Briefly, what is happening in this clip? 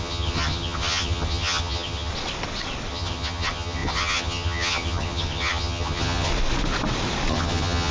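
Green mango being peeled with a knife: a run of short scraping strokes of the blade across the skin.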